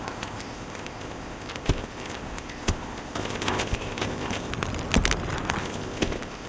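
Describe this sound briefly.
Campfire crackling faintly, with irregular snaps and pops over a low hiss.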